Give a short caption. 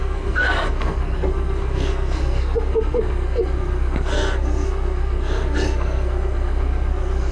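A wheel loader's engine running steadily.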